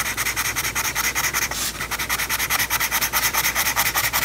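Wax crayon colouring in on paper: rapid, even back-and-forth scribbling strokes, about nine or ten a second.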